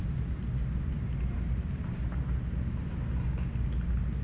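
A steady low background rumble, with faint short clicks of crispy fried chicken wings being chewed and pulled apart.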